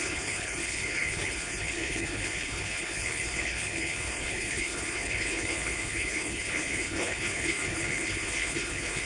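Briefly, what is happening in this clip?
Electric hair clippers running with a steady buzz, trimming hair at the sideburn and side of the head.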